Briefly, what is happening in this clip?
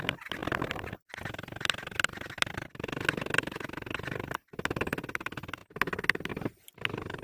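Hand carving chisel cutting a groove into a wooden board: quick clicking strokes.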